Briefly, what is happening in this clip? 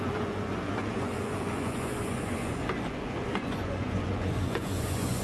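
An InterCity 125 (HST) train rolling slowly into the platform, its coaches passing close by. Its diesel power car drones steadily under a few sharp wheel clicks over rail joints.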